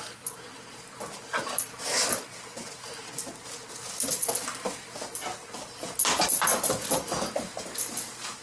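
A dog vocalizing in play with another dog: short scattered sounds, the loudest a quick run of them about six seconds in.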